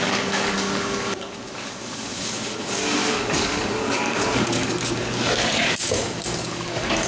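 Chesapeake Bay Retriever puppy moving about, with light metallic jingling and clicks, most of them about five and a half seconds in while it plays with an older dog.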